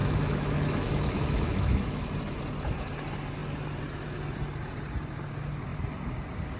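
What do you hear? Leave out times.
Ford 6.7 Power Stroke V8 diesel idling steadily.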